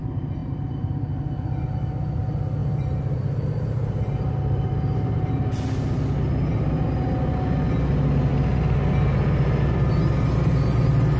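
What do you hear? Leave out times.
Metra diesel locomotive and passenger train approaching and pulling in to stop, its engine and wheel noise growing steadily louder as it nears.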